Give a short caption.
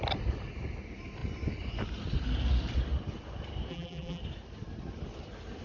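Uneven low rumble of wind on the microphone.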